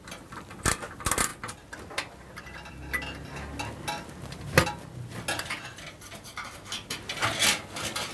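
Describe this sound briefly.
Irregular metallic clicks, taps and clatter of tools, screws and sheet-metal cooker parts being handled while an electric oven's thermostat and capillary tube are refitted, with stretches of rubbing and rustling between them.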